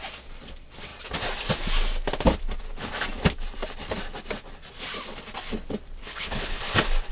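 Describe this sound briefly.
Rustling and handling sounds as a person moves about, working with fabric and a bag, with scattered sharp knocks and clicks.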